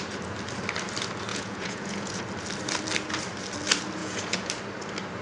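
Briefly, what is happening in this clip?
Paper sleeve and foil wrapper of a Dairy Milk chocolate bar crinkling as they are unwrapped by hand: irregular sharp crackles over a steady background hiss.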